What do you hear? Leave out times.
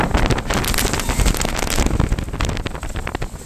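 Wind buffeting the microphone of a camera held on the Pepsi Max Big One roller coaster, with scattered clicks and knocks from the ride.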